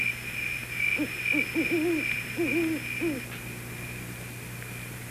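An owl hooting: a quick run of about six short hoots in the first half, over a steady high-pitched tone and a low hum.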